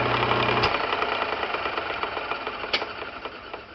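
Electric power drill running, then winding down: its steady motor hum cuts out about a second in and the whir fades away as it spins down, with a couple of sharp clicks along the way.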